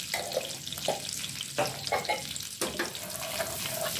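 Hot butter and oil sizzling in a metal pan for a tadka, stirred with a wooden spatula that scrapes and knocks against the pan about six times.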